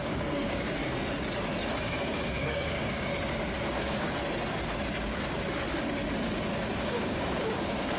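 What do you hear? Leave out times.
Freight train rolling past: a steady heavy rumble of wheels on rail with clickety-clack and a thin squeal of wheel flanges.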